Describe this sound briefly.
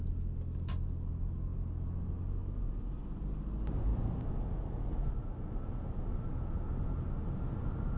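Interior sound of a 2007 Toyota 4Runner Sport Edition being driven.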